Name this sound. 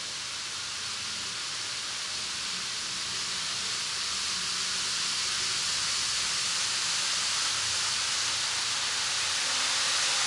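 hiss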